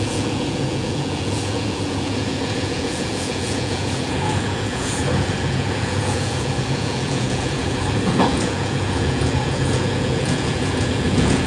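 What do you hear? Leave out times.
Train running along the track, heard from inside near the front window.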